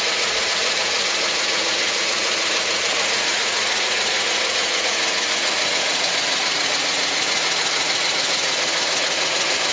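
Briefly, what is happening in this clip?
Newly rebuilt Mopar 383 big-block V8 running steadily on an engine stand, its exhaust going through headers into 40 series Flowmaster mufflers. Loud, even engine and exhaust noise.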